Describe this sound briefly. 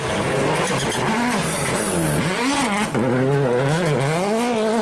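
Several rally cars passing at full attack in quick succession, their turbocharged rally engines revving hard with pitch climbing and dropping sharply through fast gear changes and throttle lifts. The sound cuts abruptly from one car to the next several times.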